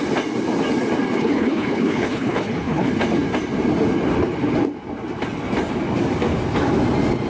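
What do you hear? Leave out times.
Steel wheels and bogies of a passing train rolling close by: a steady rumble with repeated sharp clacks of wheels over the rail, and a faint high wheel squeal.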